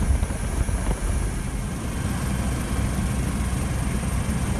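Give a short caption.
Coast Guard MH-65 Dolphin helicopter in flight, heard from aboard: steady rotor and turbine noise with a constant high whine.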